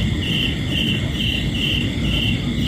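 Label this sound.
cricket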